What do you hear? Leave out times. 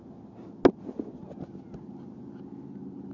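Sharp clicks and clatter of fishing gear being handled: a spinning reel and a clear plastic tackle box of soft plastic worms.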